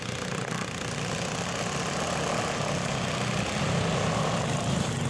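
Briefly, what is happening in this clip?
Several racing garden tractors' small engines running hard around a dirt track, the engine note shifting and the sound swelling a little as the machines pass.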